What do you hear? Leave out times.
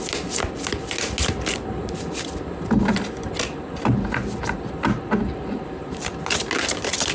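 A tarot deck being shuffled by hand.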